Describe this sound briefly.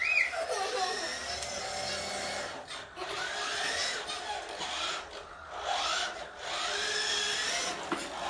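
Electric motors of a kids' ride-on robot buggy whining, their pitch rising and falling as it speeds up, slows and turns, with its wheels rolling on a wooden floor.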